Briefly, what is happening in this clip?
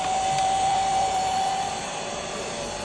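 A steady mid-pitched hum over open-air background noise.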